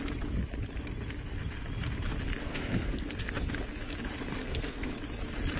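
Mountain bike riding down a dirt trail: a steady rumble of tyres and wind on a handlebar-mounted camera, with frequent sharp rattles and knocks as the bike goes over bumps.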